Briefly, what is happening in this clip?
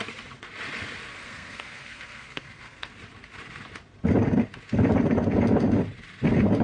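Dry breadcrumbs poured from a plastic packet into a glass jar: a steady trickling hiss.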